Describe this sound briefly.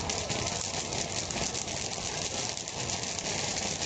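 Corn kernels popping thickly in hot soybean oil in a large iron kadhai, stirred with a wooden paddle, as a dense continuous crackle. A steady noise runs underneath throughout.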